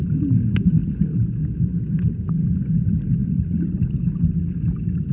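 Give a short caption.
Muffled low rumble and sloshing of sea water.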